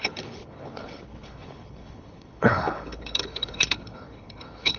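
Steel combination spanner working the brake caliper carrier bolts on a van's front hub as they are nipped up tight. A heavier clunk comes about two and a half seconds in, followed by a quick run of sharp metallic clicks and clinks, and two more clinks near the end.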